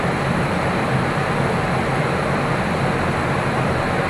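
Steady cockpit noise of a Boeing 777-200LR in flight: an even rush of airflow and ventilation with a low hum underneath.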